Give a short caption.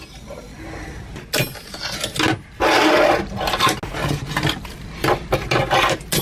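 Fingerboard tricks on a ramp: a string of sharp clacks as the small board pops and lands.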